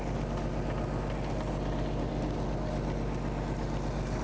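Fishing boat's engine running steadily with a constant low hum, with wind and water hiss over it.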